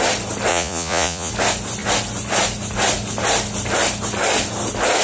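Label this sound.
carpet rake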